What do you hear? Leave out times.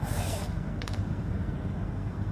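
Handling noises: scattered light taps and clicks.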